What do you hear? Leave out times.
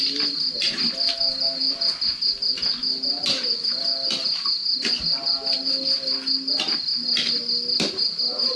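Crickets chirping in a steady, fast-pulsing trill.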